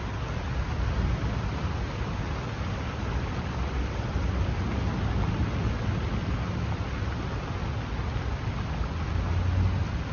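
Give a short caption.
Fountain water pouring from a row of spouts and splashing into the pool below: a steady, even splashing hiss.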